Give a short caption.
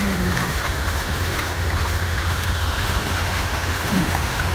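Rice seedlings being pulled by hand from waterlogged nursery mud: soft wet splashing, dripping and small clicks over a steady hiss.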